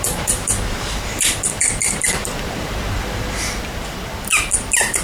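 Budgerigar chirping softly: quick runs of short, high chirps and clicks, with a few calls falling in pitch about four seconds in.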